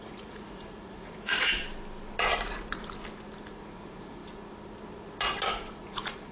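Metal serving spoon clinking against ceramic serving dish and plate as pasta is scooped out: four sharp clinks spread over several seconds, the last two close together.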